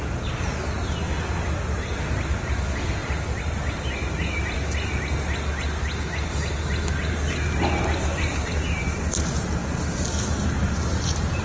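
Low, steady rumble of the distant diesel locomotives of an approaching intermodal freight train. Over it, a bird gives a rapid series of short chirps for the first half.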